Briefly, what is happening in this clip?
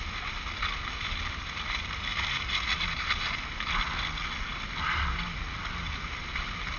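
Cross-country skis hissing and scraping steadily over groomed snow while being towed along.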